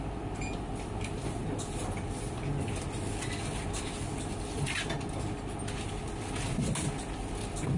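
Steady low hum, broken by a few dull thumps: a small one about four and a half seconds in, then two louder ones about six and a half and seven and a half seconds in.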